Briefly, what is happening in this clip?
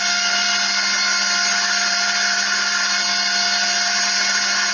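Belt grinder running with a steady motor hum while steel is ground against its abrasive belt.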